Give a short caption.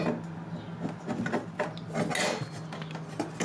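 Thin sheet-metal plate handled and fitted onto a plastic air filter box: scattered clicks, taps and scrapes of metal against plastic, over a faint steady hum.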